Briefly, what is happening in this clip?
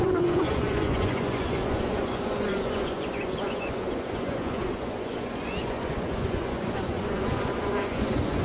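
Honey bees buzzing in flight around a hive entrance: a steady hum of many wingbeats, with single bees droning higher or lower as they pass.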